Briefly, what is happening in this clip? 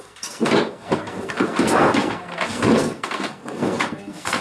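Irregular wooden knocks and scrapes, about ten over the stretch, as a wooden bench is shifted on the floor in front of a carillon's baton console.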